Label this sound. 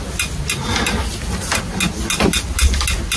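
clicks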